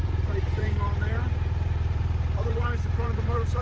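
BMW R 1200 GS Adventure boxer-twin engine idling steadily.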